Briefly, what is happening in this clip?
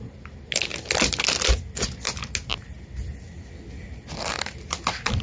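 Clear plastic wrap on a paper diary crinkling and crackling in scattered bursts as it is handled and pulled off.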